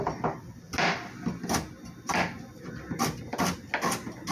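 Kitchen knife chopping carrots on a cutting board: about a dozen uneven knocks, two or three a second.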